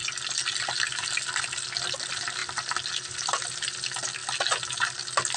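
Fish pieces sizzling and crackling in hot oil in a frying pan as they are turned with a metal spatula, with a few sharper pops from spattering oil.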